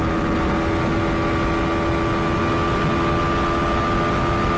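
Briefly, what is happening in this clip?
Yamaha R15 V4's 155 cc single-cylinder engine running at high revs under full throttle as the bike pulls slowly toward its top speed, a steady drone over rushing wind.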